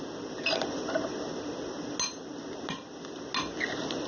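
A metal spoon clinking against a glass bowl while stirring slime: a few soft knocks, then three sharp clinks about two-thirds of a second apart.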